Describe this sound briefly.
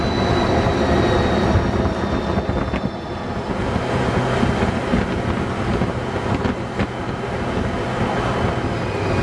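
Honda Gold Wing motorcycle cruising at highway speed: a steady engine drone under wind rushing over the microphone.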